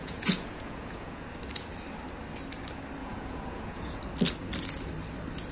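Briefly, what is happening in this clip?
A few light clicks and taps as a lucky bamboo cutting is handled on crinkled aluminium foil and set into a glass tea-light holder.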